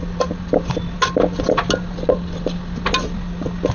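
A spoon stirring gram flour into spiced potato masala in an aluminium pot, with irregular clinks and scrapes each time it knocks against the pot's side.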